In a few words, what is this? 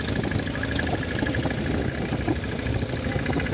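boat engine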